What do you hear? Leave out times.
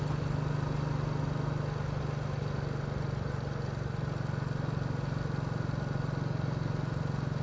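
Royal Enfield Classic 350 single-cylinder engine running steadily under way through a Hitchcock's de-cat exhaust pipe.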